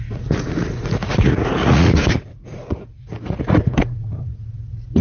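Rustling handling noise, then several short sharp knocks and clicks as a car's engine computer is shaken by hand in its mounting bracket under the dashboard to test how firmly it is held.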